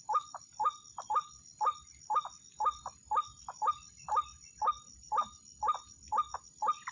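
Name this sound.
waterhen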